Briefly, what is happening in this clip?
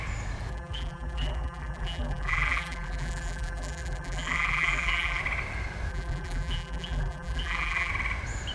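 Chorus of frogs calling.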